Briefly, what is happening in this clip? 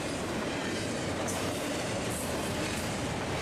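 Double-stack intermodal freight cars rolling past at speed: a steady loud rumble of wheels on rail with rhythmic clickety-clack over the rail joints. The locomotive horn's last chord cuts off just as it begins.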